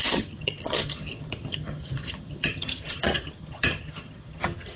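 A loud slurp as a forkful of spicy instant noodles is sucked in, then chewing with a short sharp click about every second.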